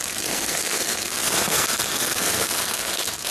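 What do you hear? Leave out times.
Clear plastic packaging bag crinkling steadily as it is handled and pulled off a stack of folded baby clothes.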